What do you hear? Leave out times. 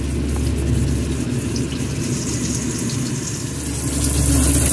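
Wagyu New York strip steak sizzling as it fries in a pan with garlic, a steady hiss that swells louder a couple of times, with a couple of sharp clicks.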